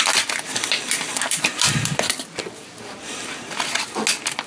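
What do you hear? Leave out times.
Cardboard-and-plastic blister packaging being cut and torn open by hand with a folding knife.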